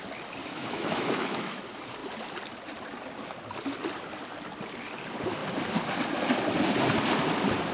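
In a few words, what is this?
waves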